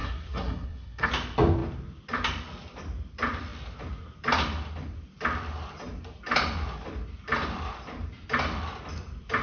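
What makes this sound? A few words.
hydraulic jack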